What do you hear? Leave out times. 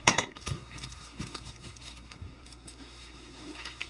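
Matcha stirred in a drinking glass with wooden chopsticks.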